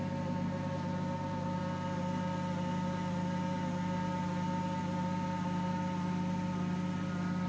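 Plastic grinding and recycling machinery running steadily: a constant motor hum with a steady whine over it, unchanging.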